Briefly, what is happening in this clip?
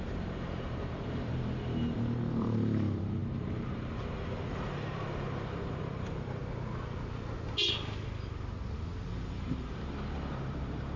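Engine and road noise from a moving vehicle driving through light traffic.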